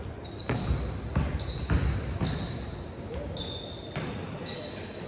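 A basketball bouncing on a gym court in irregular thuds during play, with sneakers squeaking on the floor.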